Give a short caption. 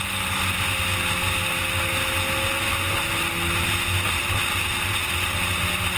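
Suzuki GSX-R sport bike's inline-four engine running steadily at highway cruising speed, heard under heavy wind rush on the bike-mounted microphone; the engine note drifts slowly up and down.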